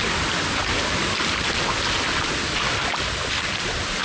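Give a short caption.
Steady hiss of water, with scattered light ticks and taps.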